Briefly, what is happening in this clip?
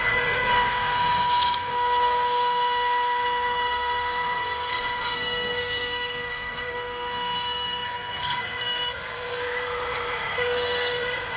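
Makita trim router switched on and running at a steady high whine as its bearing-guided bit trims the edges of a pickup hole in an archtop guitar's spruce top.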